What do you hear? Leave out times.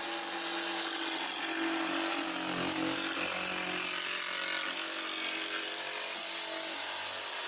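DeWalt DCS335 cordless barrel-grip jigsaw running continuously, its scrolling blade cutting a freehand curve through plywood.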